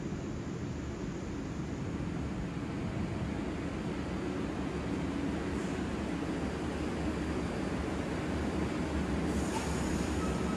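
New York City IRT subway train running in the station, a steady rumble and rattle that grows slowly louder.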